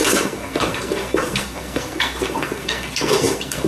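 Two people eating chicken pho: noodles slurped and chewed in a run of short, irregular sounds, with light clinks of chopsticks and a spoon against ceramic soup bowls.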